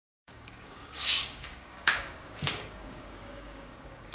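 A fizzy drink bottle being opened: one short hiss of escaping gas about a second in, then two sharp clicks.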